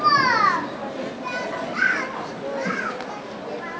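Children's voices at play: one loud, high squeal that falls in pitch in the first second, then a few shorter high calls.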